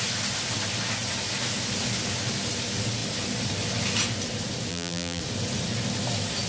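Chopped green beans and carrots frying in hot oil in a pan, sizzling steadily after being tipped in, with a single light knock partway through.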